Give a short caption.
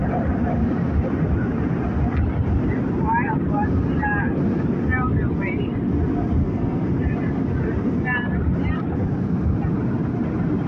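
Automatic tunnel car wash heard from inside the car: a steady, loud rush of noise from the wash equipment working over the car.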